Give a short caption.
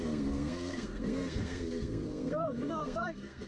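Yamaha YZ250 two-stroke dirt bike engine, ridden hard, its pitch rising and falling over and over as the throttle is worked. The throttle is chopped briefly a few times.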